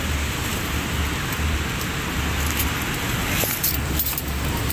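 Steady wash of beach surf with wind rumbling on the microphone. Crinkly rustling of a plastic bag and paper food wrapping comes in a little after three and a half seconds in.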